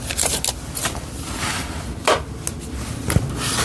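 Baseball cards and packs being handled: soft rustling swishes broken by a few sharp taps and clicks, the loudest a little past halfway.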